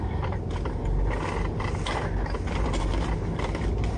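Steady low rumble of a car cabin, with scattered light clicks and rustles of a crinkly plastic snack packet being handled.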